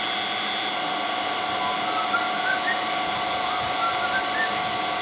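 Milling machine spindle running steadily with a constant whine while a twist drill bores into a metal oil pump block.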